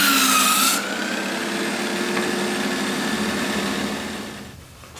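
Power sanding disc grinding the end of a wooden piece, the motor's pitch sagging under the load; about a second in the wood comes off the disc and it runs on freely, quieter, then fades out near the end.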